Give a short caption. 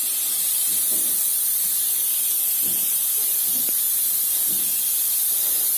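Compressed-air paint sprayer hissing steadily as paint is sprayed: a loud, high hiss that comes on suddenly and hardly varies.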